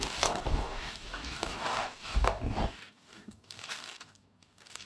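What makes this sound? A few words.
dog toy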